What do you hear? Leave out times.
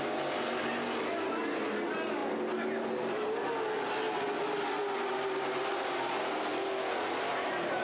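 A field of WISSOTA Super Stock dirt-track race cars running under power, their V8 engines a continuous loud drone whose pitch wavers up and down as the cars work around the oval.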